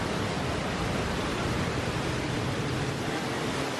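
Steady, loud rush of water from a theme-park ride's flash-flood effect pouring through the canyon set, with a deep rumble underneath that drops away near the end.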